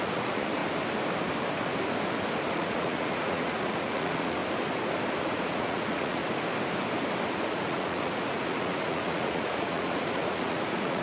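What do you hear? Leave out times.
Steady rush of flowing water, even and unbroken, with no other sound standing out.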